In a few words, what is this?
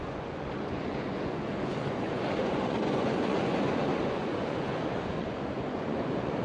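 surf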